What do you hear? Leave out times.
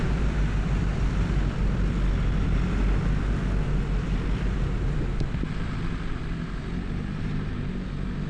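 Engines of several Nissan Patrol off-road SUVs running steadily as the vehicles drive in convoy over boggy ground.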